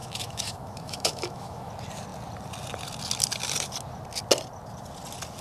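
Dry dead succulent leaves crackling as they are pulled off the base of the plant and handled, with a few sharp snaps, the loudest about four seconds in.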